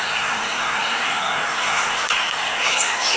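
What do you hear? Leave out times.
Small songbirds chirping in quick high-pitched bursts.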